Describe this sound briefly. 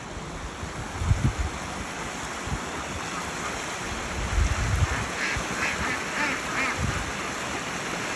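Small stream rushing steadily over rocks.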